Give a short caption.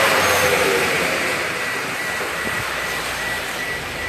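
Street traffic on a wet road.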